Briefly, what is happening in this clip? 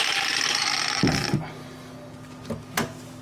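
Chicago Electric angle grinder cutting through the seized metal lock ring of an old garbage disposal, a steady high grinding.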